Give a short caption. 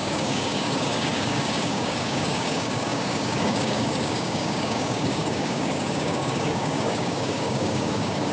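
1000 mm high-speed flexographic printing press running: a steady, dense mechanical drone of rollers and drives with a faint steady whine.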